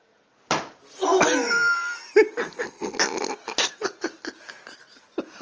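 A person is struck with a sharp smack about half a second in and lets out a loud pained cry that falls in pitch, followed by a quick run of short sharp sounds.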